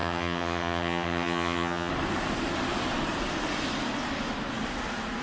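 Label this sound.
subway train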